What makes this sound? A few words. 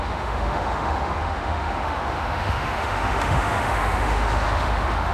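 traffic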